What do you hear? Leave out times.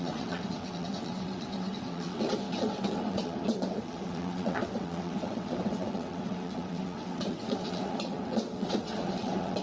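A metal ladle scraping and clanking against a wok again and again as rice is stir-fried and tossed, over the steady roar of the wok burner and the stall's electric fan.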